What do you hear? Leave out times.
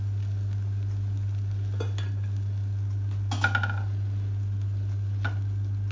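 Beaten egg sizzling as it hits a hot frying pan of fried masala.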